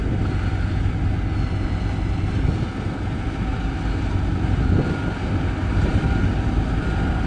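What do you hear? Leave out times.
Diesel engine of a Cat CS533E single-drum road roller running steadily.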